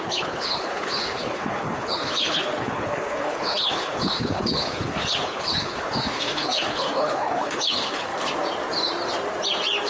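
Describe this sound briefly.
Small birds chirping over and over.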